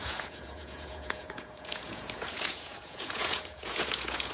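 Irregular rustling and crinkling of something being handled, with a few sharp clicks.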